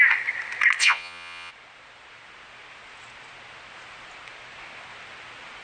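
A voice speaks briefly at the start, with a quick falling sweep about a second in. After that there is only a faint, steady hiss.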